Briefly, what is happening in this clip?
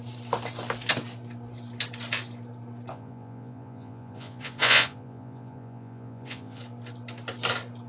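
Dishes and cutlery clinking and clattering as they are handled and set down, in irregular knocks, over a steady low hum.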